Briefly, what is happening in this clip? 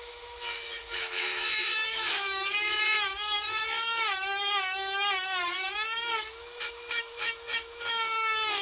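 Dremel 4300 rotary tool running at high speed with a Manpa cutter carving into Arbutus wood. The motor's whine wavers and dips in pitch as the cutter bites, with two spells of rapid pulsing.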